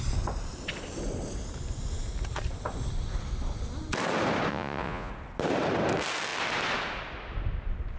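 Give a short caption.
A Weco Fantastic 4 single-shot shell tube firing.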